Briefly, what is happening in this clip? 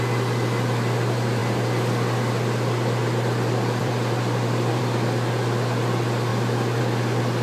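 A straw-handling machine running steadily, a constant low mechanical hum with a rushing noise over it that does not change.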